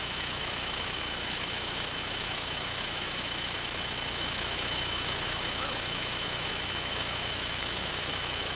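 Loud steady hiss with a thin constant high whine running under it, and faint, barely audible speech beneath.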